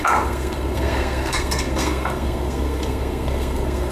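A hand mashing boiled potatoes in a stainless steel bowl: a sharp clink against the bowl just after the start, then a few softer taps, over a steady low hum.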